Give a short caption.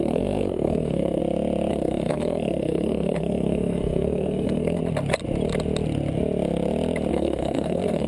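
Dirt bike engine running hard under load, its pitch rising and falling as the throttle is worked over rough ground.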